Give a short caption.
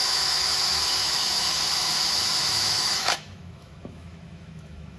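Cordless brushless drill spinning a wire wheel brush against the corroded face of a Mazda RX-8 front wheel hub, scrubbing the rust and grime off the metal.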